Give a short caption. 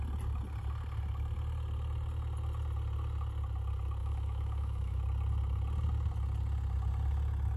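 Diesel engines of Dongfeng mini tractors running steadily while working a field, a continuous deep engine drone.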